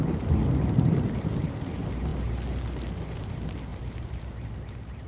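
Steady rain with a low rumble underneath, fading out gradually.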